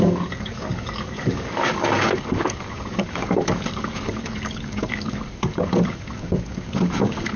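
Hand tools clicking and scraping against the metal locking tabs of a fuel level sender on an old car fuel tank, as they are pried up. Irregular sharp clicks throughout, with a longer scrape about two seconds in.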